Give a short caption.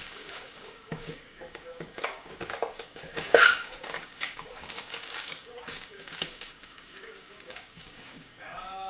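Plastic shrink wrap torn off a trading-card hobby box and the foil card packs inside handled, with crinkling and sharp crackles throughout.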